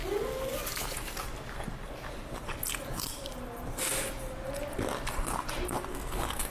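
Close-miked chewing and mouth sounds of someone eating a soft stuffed bun, with many short, wet smacking clicks.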